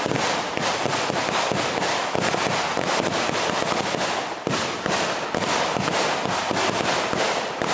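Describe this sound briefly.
Long strings of firecrackers hanging beneath a launching hot-air balloon going off in a dense, continuous rapid crackle.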